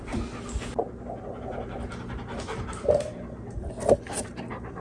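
Golden retriever panting steadily right at the microphone, with a few brief louder sounds about one, three and four seconds in.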